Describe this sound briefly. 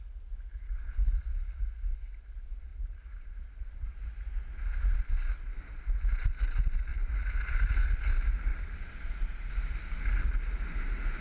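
Wind buffeting a helmet-mounted camera's microphone on a fast ski descent, with the skis hissing and scraping over snow.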